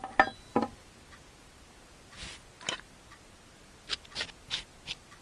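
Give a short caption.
Knife and fork working at a steak on a plate.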